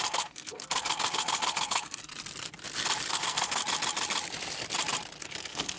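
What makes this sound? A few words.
camera shutter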